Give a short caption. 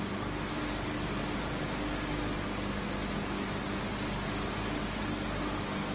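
PE/PP plastic film washing line running: a loud, steady machinery noise with a low hum that fades in and out, and water churning in the washing tanks.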